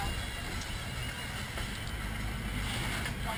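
Steady low rumble of a sportfishing boat under way: the engine running, with wind and water noise along the hull. Faint voices come through briefly near the start and again near the end.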